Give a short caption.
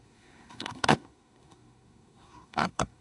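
Camera handling noise as the camera is moved.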